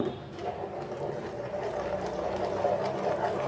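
Metal spatula stirring a thick, wet mix of roasted gram flour, ghee and sugar syrup in a kadai: quick wet squelching and scraping against the pan, starting a moment in and going on steadily.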